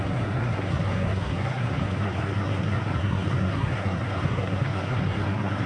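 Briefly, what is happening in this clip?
A large engine running steadily.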